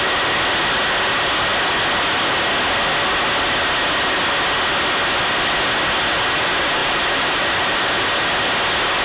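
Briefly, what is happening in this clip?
Jet engine running steadily at full power on a thrust test, dry (without afterburner).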